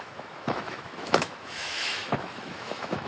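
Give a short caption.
Irregular crunching and rustling steps outside a tent at night, from something unseen moving around.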